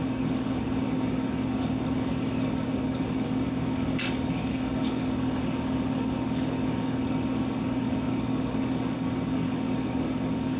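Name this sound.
hum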